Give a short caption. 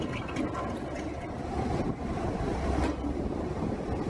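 Crawler piling rig running loudly while it works its soil-laden auger at the bore, with a few sharp clanks.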